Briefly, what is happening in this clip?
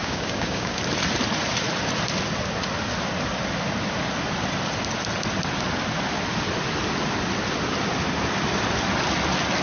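Creek running high and fast with snowmelt and flood water, a steady rushing over the shallows.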